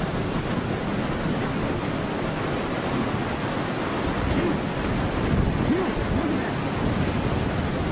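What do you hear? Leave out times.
Hurricane-force wind and heavy surf in a loud, steady roar, with wind buffeting the microphone.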